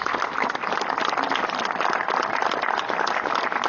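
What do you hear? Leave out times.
Crowd applauding.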